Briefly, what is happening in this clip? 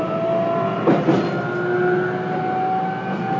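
JR Kyushu 813 series electric train heard from inside its motor car KuMoHa 813-204. The traction inverter and motors whine in several tones that climb in pitch together as the train accelerates, with sharp clicks from the wheels over rail joints.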